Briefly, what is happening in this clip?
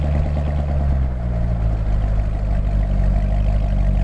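Corvette V8 running through its stock NPP exhaust while driving.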